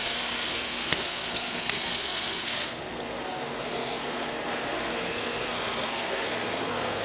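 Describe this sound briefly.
Cutting torch burning through steel at the bottom of a snowblower's auger housing: a steady, continuous hiss of flame and cutting gas.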